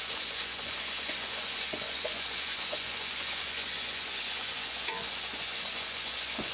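Uncooked rice poured from a bowl into a pot of softened mung beans simmering in liquid, with a few faint clicks, over a steady hiss.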